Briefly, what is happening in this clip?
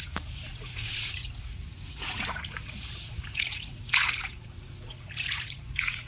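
Hand paddle dipping and pulling through still canal water in repeated strokes, with water sloshing and trickling and dripping off the blade between strokes.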